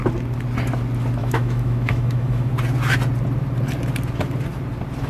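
Scattered light clicks and taps of a black plastic cordless-drill battery case being handled as cylindrical cells are pressed back into it, the sharpest about two seconds in, over a steady low hum.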